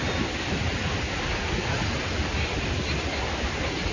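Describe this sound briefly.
Small waves washing onto a sandy shore, with wind buffeting the microphone as a steady low rumble; an even, unbroken wash of noise throughout.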